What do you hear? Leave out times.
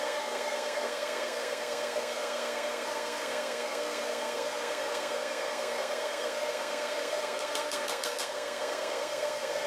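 Steady whir of a woodshop machine's electric motor and fan left running.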